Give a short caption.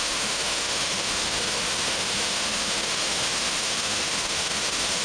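Waterfall pouring down a rock face into a pool: a steady, unbroken rushing of falling water.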